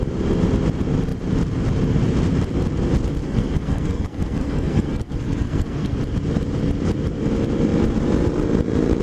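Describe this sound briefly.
Motorcycle engine running at road speed under a thick rush of wind and road noise, heard from the rider's seat.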